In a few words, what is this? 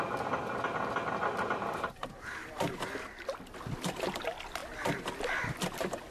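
fish handling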